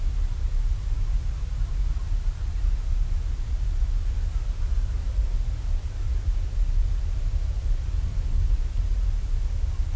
Marloes and St. Brides, UK - european storm petrel ...
Skokholm Island Bird Observatory ... storm petrel quiet calls and purrings ... lots of space between the calls ... lavalier mics clipped to sandwich on top of bag ... calm sunny evening ...